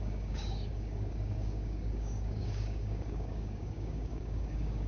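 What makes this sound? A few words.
ferry engine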